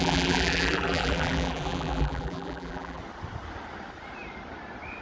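An SUV driving off close past the microphone, its engine and tyre noise loud at first and fading over the first two seconds or so. Faint chirps come twice in the quieter second half.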